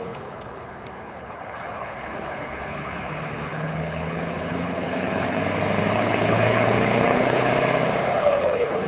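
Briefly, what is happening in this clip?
Scania 144 530 truck's V8 diesel building up as it approaches.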